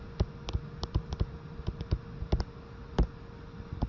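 Stylus tapping and clicking on a tablet screen while handwriting a word, a string of irregular sharp ticks, the loudest about three seconds in, over a faint steady hum.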